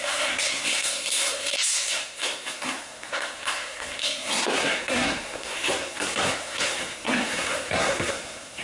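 Hands kneading and pressing a sticky slime thick with gold mica powder on a tabletop: irregular sticky clicks and squishes. Near the end, a small spoon clinks as it dips into a jar of the powder.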